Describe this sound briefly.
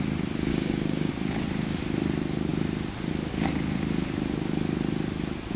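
Old tabby cat purring steadily while being stroked.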